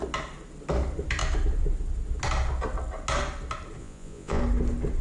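A metal fuel line removal tool clicking and scraping against a tight rubber throttle knob and the throttle lever as the knob is pried off a Briggs and Stratton engine. There are several sharp, irregularly spaced clicks over a low rumble.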